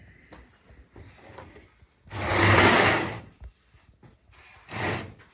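Upper millstone of a Roman-style hand quern scraping over the stone beneath as it is turned and shifted by hand. One rough scrape about two and a half seconds in lasts about a second, and shorter scrapes follow near the end.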